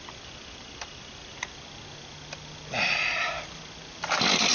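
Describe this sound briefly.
Stihl MS251C two-stroke chainsaw being pull-started.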